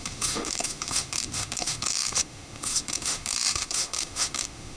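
Hand trigger spray bottle of soapy water squeezed over and over, a quick run of short spritzing hisses, a few of them longer, onto a propane tank's valve fittings to check for gas leaks. The spraying stops shortly before the end.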